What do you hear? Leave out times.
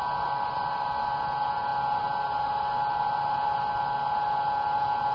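Vibratory stress relief exciter motor clamped to a welded steel part, running steadily. It gives a constant electric hum made of several held tones, with no change in speed.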